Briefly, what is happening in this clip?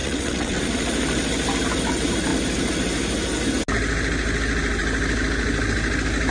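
Engines of firewood machinery running steadily, the sound changing abruptly a few times, with a handful of short knocks of logs and wood.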